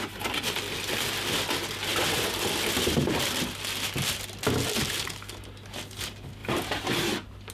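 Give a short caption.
Unboxing noise: a cardboard box being opened and handled with knocks and scrapes.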